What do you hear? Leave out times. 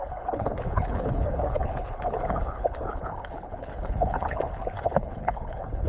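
Muffled gurgling and sloshing of water around a camera held underwater, with irregular bubbly knocks and little high sound.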